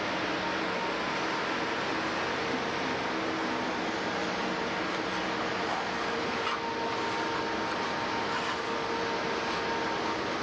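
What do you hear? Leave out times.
A machine motor running with a steady drone and a constant whine.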